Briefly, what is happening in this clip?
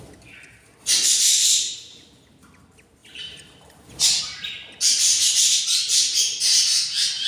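Budgerigars chirping and squawking in short, scratchy bursts.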